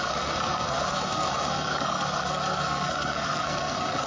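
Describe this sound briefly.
Two-wheel hand tractor's single-cylinder diesel engine running steadily while working a paddy field.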